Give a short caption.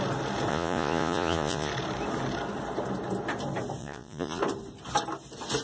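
Universal 650 tractor's four-cylinder diesel engine running steadily, heard from inside the cab.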